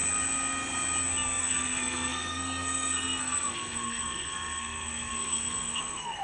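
Electric motors of an RC twin-engine floatplane model whining steadily as it taxis fast on the water. The pitch steps down a little twice, then drops sharply just before the end as the throttle is pulled back.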